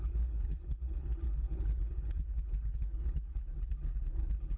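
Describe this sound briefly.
Steady wind rumble on a bicycle-mounted camera's microphone, mixed with the tyre and road noise of a road bike rolling along.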